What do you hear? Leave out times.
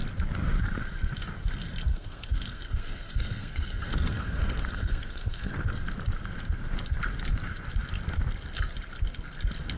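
Low rumble and handling noise picked up through the frame of a Lapierre full-suspension mountain bike by a camera mounted on it, with many small clicks and knocks throughout.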